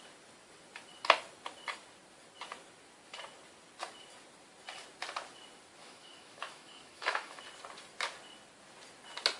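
A plastic Friskies cat-food pouch crinkling and crackling in short, irregular bursts as kittens nose and paw at it on a tile floor.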